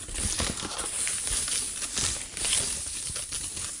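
Paper bag of granulated sugar crinkling and rustling as a plastic measuring cup digs into the sugar to scoop out a cupful: a steady run of crackly rustling.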